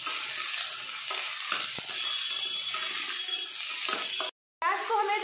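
Sliced onions sizzling in hot oil in a stainless steel pressure cooker while being stirred with a spoon, with a couple of knocks of the spoon against the pot. The sizzle cuts off suddenly near the end.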